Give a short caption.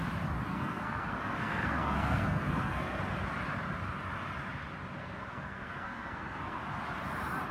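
A passing vehicle heard at a distance.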